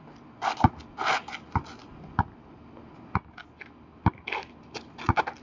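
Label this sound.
basketball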